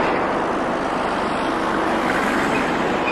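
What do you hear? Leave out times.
Rail vehicle moving along track.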